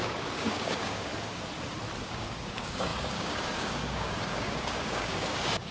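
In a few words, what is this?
waves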